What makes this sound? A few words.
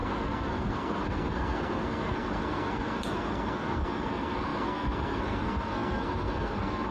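relay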